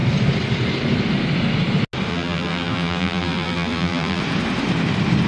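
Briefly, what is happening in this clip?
Miniature live-steam railway train running on its track.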